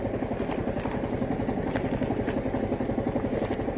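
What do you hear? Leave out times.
Yamaha MT-15's single-cylinder engine idling steadily with an even, rapid pulse while the bike stands still.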